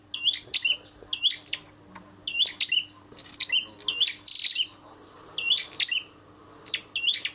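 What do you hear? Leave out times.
Caged prenjak kepala merah songbird giving short, sharp chirps, repeated in quick clusters of two to four, with a faint steady hum beneath.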